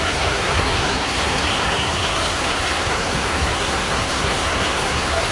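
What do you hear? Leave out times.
Heavy rain falling in a steady hiss.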